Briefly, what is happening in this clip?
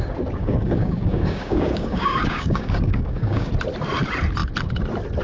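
Wind rumbling on the microphone.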